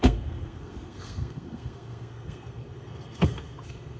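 Two sharp knocks, a loud one just after the start and a slightly softer one near the end, over a low steady rumble.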